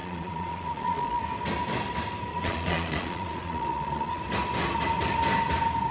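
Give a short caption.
Freight train cars rolling past.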